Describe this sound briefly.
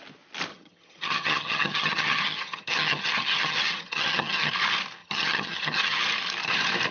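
Ice cubes clattering and cracking inside a plastic zip-top bag as it is handled and shaken, with the plastic crinkling; a dense, continuous run of clicks and cracks.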